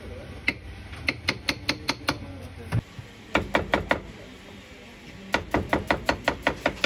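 A large kitchen knife chopping fruit on a round wooden chopping board: quick runs of sharp knocks, about six strikes a second, with short pauses between the runs.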